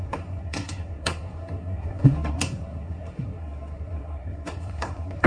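Irregular clicks and light knocks from a stripped-down computerized embroidery machine's mechanism and loose parts as it is worked by hand at the handwheel, checking where its stiff, heavy rotation comes from. A steady low hum runs underneath.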